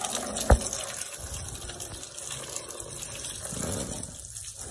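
Water running and splashing over a motorcycle's wet bodywork, a steady hiss, with one short sharp knock about a second in.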